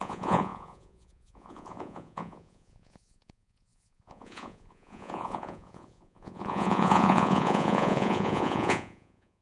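Plastic toy jeep pushed by hand across a ridged wooden board, its wheels rolling and rattling: a few short runs, then one longer run of about two and a half seconds near the end.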